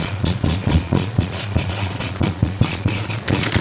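Marker writing a word on a sheet of cardboard: an irregular run of short scratching strokes, several a second.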